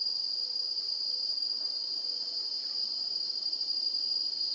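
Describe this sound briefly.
A steady, high-pitched drone of insects, unbroken and even in level.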